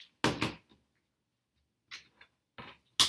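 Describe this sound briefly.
Rotary cutter and acrylic quilting ruler handled on a cutting mat while trimming a paper-pieced block: a scatter of short scrapes and knocks.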